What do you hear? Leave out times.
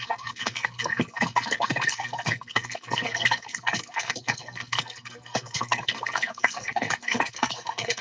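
Water from two small tabletop fountain jets splashing steadily back into their plastic basins, with a steady low hum underneath.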